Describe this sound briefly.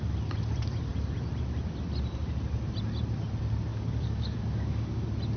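Shoreline outdoor ambience: a faint, steady low rumble of wind and water, with short high bird chirps scattered through.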